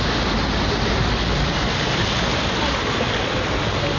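Steady rushing noise of splashing fountain water over a low rumble.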